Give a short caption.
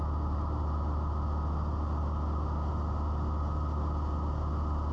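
Cessna 172's piston engine and propeller droning steadily in cruise flight, heard from inside the cabin as a low, even, muffled hum.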